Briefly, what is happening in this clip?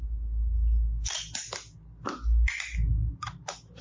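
Hollow plastic toy eggs clicking and clattering against each other as they are handled.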